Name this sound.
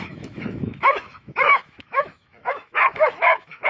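dog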